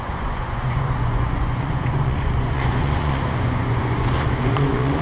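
Street traffic: a motor vehicle's engine hum, steady and drifting slightly lower in pitch before rising again near the end, over wind noise on the microphone.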